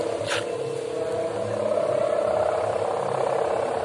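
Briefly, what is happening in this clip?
Kite hummer (sendaren) on a 4-metre kite droning in the wind.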